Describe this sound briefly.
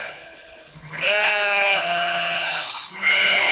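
Sheep bleating: about five long, quavering bleats, one after another.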